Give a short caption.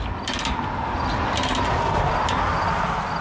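A Kubota mini excavator's engine idles briefly.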